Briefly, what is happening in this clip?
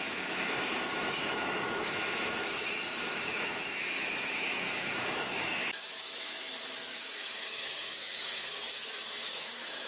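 A plasma cutter hisses, with a high wavering whine, as it cuts sheet metal.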